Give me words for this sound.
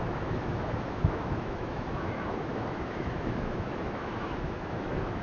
Soundscapes > Nature
lake shore-day 2
Ambient recording in a lake shore. Medium wind. Some seagulls and dogs might be heard.
dogs, lake, shore, waves, wind